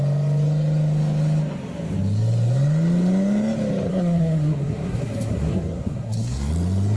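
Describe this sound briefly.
Jeep engine working up a steep rocky slope off-road, revved up and back down several times as it crawls over the rocks.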